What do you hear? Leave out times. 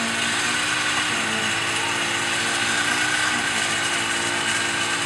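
Concrete mixer truck's diesel engine running steadily while its drum turns, discharging concrete down the chute.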